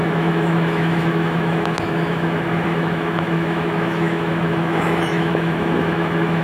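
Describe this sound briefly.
Steady low electrical hum.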